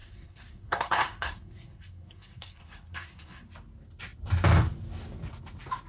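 Things being handled and set down on a workbench: scattered light knocks, a short clatter about half a second in, and a louder thump about four and a half seconds in, over a faint low hum.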